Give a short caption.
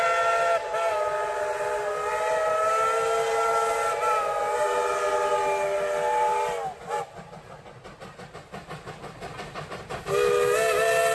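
Steam locomotive's chime whistle blowing a series of blasts, mostly long.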